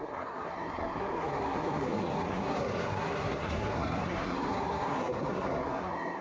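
Greater Anglia Class 755 bi-mode train passing close by along the platform: its rumble and wheel noise build up as it approaches, are loudest for a few seconds as it goes by, then fade away.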